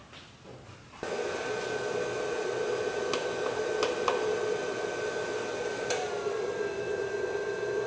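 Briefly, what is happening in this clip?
Light clicks of battery charger clamps being handled and fastened onto the battery terminals.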